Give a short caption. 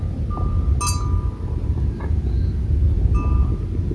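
Small bells on the water buffaloes' neck collars clinking and ringing in a few short, scattered rings, over a low steady rumble.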